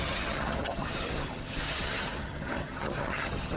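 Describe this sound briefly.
Sponge soaked with soapy detergent water being squeezed over and over close to the microphone.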